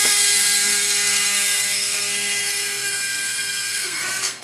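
Small battery-powered DC toy motor driving a plastic gear, running with a steady whine after spinning up, then slowing and stopping near the end. The reconnected motor and gears are working again.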